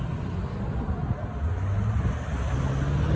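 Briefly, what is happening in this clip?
Sirens of a motorcade escort, wailing and warbling over the running engines of passing vehicles.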